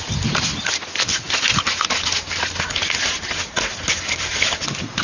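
Hands pressing and smoothing wet mud along the ridge of a mud roof: irregular soft pats, crackles and rustles.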